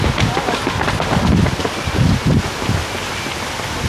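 Footfalls of a group of runners passing close by on an asphalt road: running shoes land in uneven thuds as several runners' strides overlap, with a few short sharper slaps among them.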